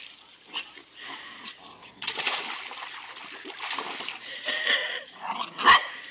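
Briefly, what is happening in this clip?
Irish red setter puppy and another puppy playing at a paddling pool: water splashing and scattered short barks and yips.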